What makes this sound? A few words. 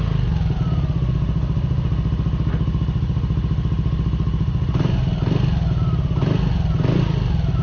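scooter exhaust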